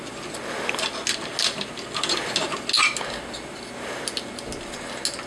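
Plastic parts of a TFC Toys Phobus transforming robot figure clicking as they are handled and folded into its bird mode: a handful of light, sharp clicks, the loudest about two and a half seconds in.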